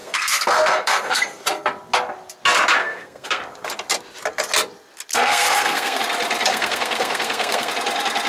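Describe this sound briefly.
A few loud separate knocks and clatters.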